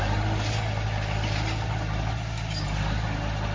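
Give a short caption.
Bulldozer's diesel engine running steadily, with a few light clicks.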